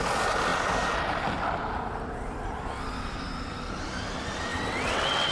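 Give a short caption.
ZD Racing EX07 1/7-scale electric RC supercar at speed, its brushless motor whining high over a wide rushing noise.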